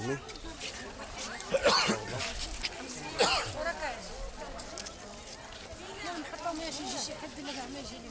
Sounds from the former slave market in 2004
Marrakesh, Morocco